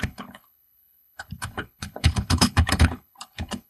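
Keystrokes on a Commodore 64 keyboard: a short burst of typing, a pause of nearly a second, then a longer, quicker run of key presses and a few last keys near the end, as a command is typed in to run the program.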